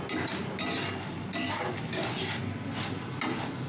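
A spatula stirring and scraping flat beans in a thick spice paste around a metal kadai, in repeated short scrapes, with a light sizzle of frying underneath.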